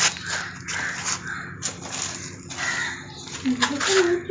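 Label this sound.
twigs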